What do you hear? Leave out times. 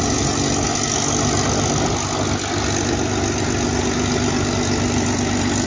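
Supermarine Spitfire's Rolls-Royce Merlin V12 engine running steadily at idle while the aircraft taxis.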